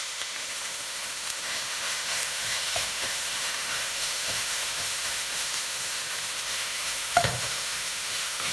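Miso paste sizzling as it fries in hot oil with sautéed onion, tomato and ginger, stirred in with a wooden spatula in an enamelled pot, with small scraping clicks. One sharper knock about seven seconds in.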